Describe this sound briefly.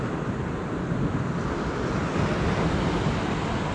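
Ocean surf washing against rocks, with wind buffeting the microphone.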